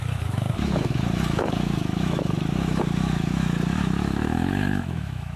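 Dirt bike engine running at low, fairly steady revs as the bike is ridden along a trail, dipping slightly near the end.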